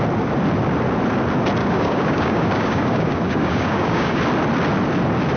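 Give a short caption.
Wind rushing over the microphone of a moving motorcycle, mixed with the steady running of its engine and tyre noise on the road.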